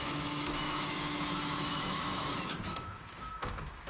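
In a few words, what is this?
drill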